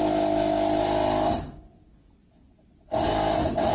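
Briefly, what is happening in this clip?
Handheld power drill running into a wooden barn beam overhead: a brief blip.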